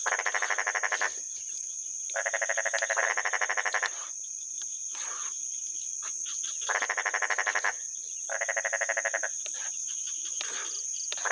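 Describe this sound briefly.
Frogs calling at night.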